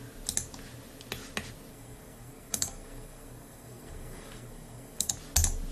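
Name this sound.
computer mouse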